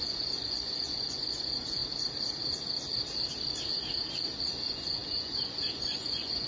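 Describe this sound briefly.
Insects trilling.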